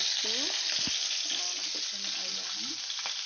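Sliced garlic, lemongrass and bird's eye chillies sizzling in hot oil in a stainless saucepan, a steady hiss as they are stirred and fried until browned. A couple of sharp knocks of the stirring utensil against the pan come about a second in and again near the end.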